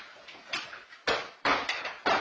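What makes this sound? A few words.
pet carrier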